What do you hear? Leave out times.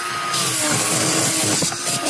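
Angle grinder with a sanding disc running against pine, sanding the wood; its motor pitch wavers as it is pressed and eased.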